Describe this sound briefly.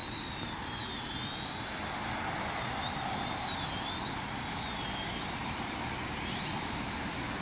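Small Turbo Tech Star toy drone in flight: its motors and propellers give a high whine whose pitch wavers up and down, over steady background noise.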